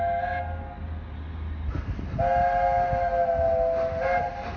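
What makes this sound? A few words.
train horn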